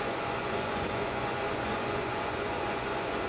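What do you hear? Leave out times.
Harrison Clausing 21x60 metal lathe running steadily while turning a long bar: a steady mechanical whine from the machine's drive, over the even hiss of the cut.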